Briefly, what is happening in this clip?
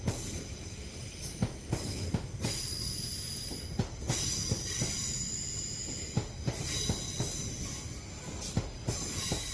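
London Northwestern Railway Class 350 electric multiple unit running alongside the platform, its wheels squealing in several high, shifting tones with sharp clicks and a low rumble underneath, growing louder as it draws close.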